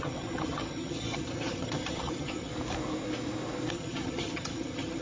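Scattered light clicks and taps from fingers handling a wooden clock movement, with one sharper click about four seconds in.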